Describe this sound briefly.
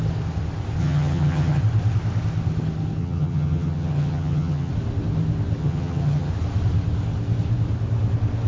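Boat engine of a rigid inflatable boat running steadily, a low hum that swells slightly now and then.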